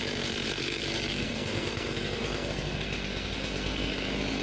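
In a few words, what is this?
chainsaw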